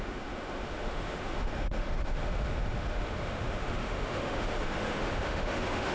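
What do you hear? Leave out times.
Case IH 470 Quadtrac tracked tractor's diesel engine running steadily under load as it pulls a mulch finisher through the soil, a steady low rumble.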